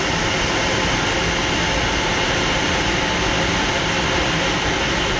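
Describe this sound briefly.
Fouga Magister jet trainer in flight, heard from inside the closed cockpit: the steady whine of its twin Turbomeca Marboré turbojets mixed with rushing airflow, with a few steady tones held throughout.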